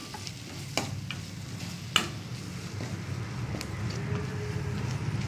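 A spoon stirring and scraping a spiced tomato-onion masala frying in a stainless steel kadai, over a steady sizzle. A few sharp clinks of the spoon against the pan come in the first couple of seconds, the loudest about two seconds in.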